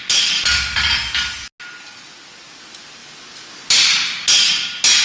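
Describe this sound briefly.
Hammer blows on a handled punch driven into a red-hot iron bar on the anvil, opening a hole for a square crossing.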